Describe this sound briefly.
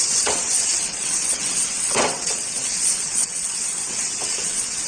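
Sliced onions sizzling in butter in a pan, stirred with a wooden spatula that scrapes and knocks against the pan now and then over a steady high hiss.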